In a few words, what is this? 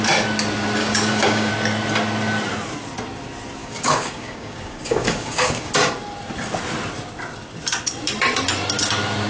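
wrench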